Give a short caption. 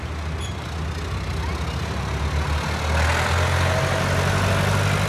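Diesel tractor engines running as tractors drive past one after another.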